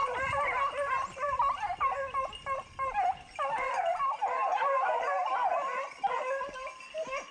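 A pack of beagles baying on a wild boar, several dogs giving tongue at once in overlapping howls and yelps, with only brief lulls.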